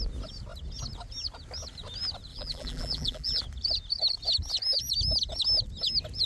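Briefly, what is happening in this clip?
Domestic chicks peeping rapidly and without a break.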